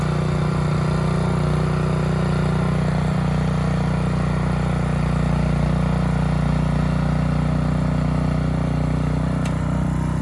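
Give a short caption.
Small single-cylinder gasoline engine of a rear-tine garden tiller running steadily under load while its tines churn soil, with a few brief clicks along the way.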